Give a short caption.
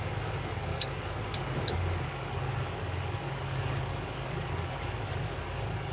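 A towboat's engine running steadily under way at low speed, a low, even hum.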